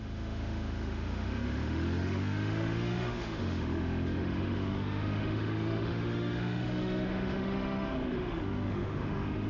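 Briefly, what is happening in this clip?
Honda Super Cub C125's single-cylinder four-stroke engine pulling away.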